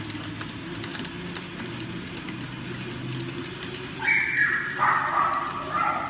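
Wooden-slat dog treadmill running under a walking corgi: a steady low rumble with fast, even clicking of the slats. About four seconds in, a louder, higher-pitched sound of unclear source comes in for about two seconds.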